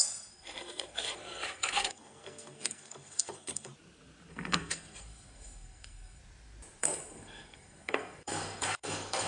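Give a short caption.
Hand-tool work on small metal plates: a run of short scrapes, taps and clicks.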